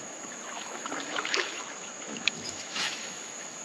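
Water sloshing and light splashing around a kayak on a river, with a few short sharp knocks and splashes, one about two and a half seconds in and another near three seconds.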